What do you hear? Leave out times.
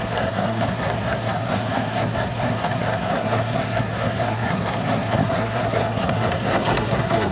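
Yanmar Ke-2 compact tractor's diesel engine running steadily under load while its rear rotavator churns through soil.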